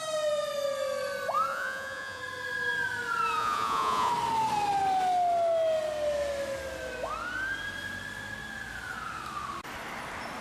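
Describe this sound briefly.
Fire engine siren wailing over the truck's engine. Each wail sweeps up quickly, holds briefly.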